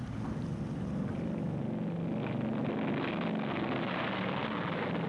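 Aircraft piston engines running: a steady drone with a rushing noise that grows louder over the first few seconds.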